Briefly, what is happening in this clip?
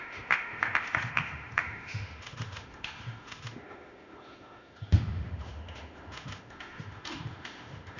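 Table tennis rally: the ball clicks back and forth off the rackets and the table in quick, irregular hits.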